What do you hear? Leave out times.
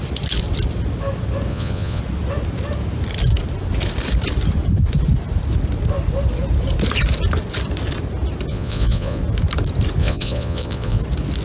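Dry twigs and sticks being handled and snapped while building a small fire on charcoal: scattered sharp snaps and clicks.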